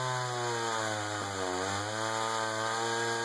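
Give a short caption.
Echo CS-500VL two-stroke chainsaw with a 20-inch bar running at full throttle while cutting through a large slab of red oak.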